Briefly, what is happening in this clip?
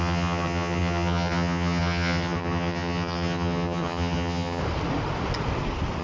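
Sea waves surging and breaking against rocks, with wind rumbling on the microphone.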